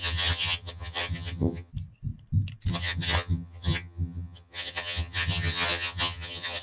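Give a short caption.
Clear plastic wrapper of a trading-card pack crinkling and tearing as it is ripped open by hand, in irregular bursts with a few sharp clicks.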